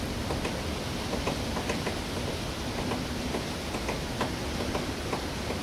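Woodpecker pecking at the wooden boards of a house wall: single, unevenly spaced taps, about two a second.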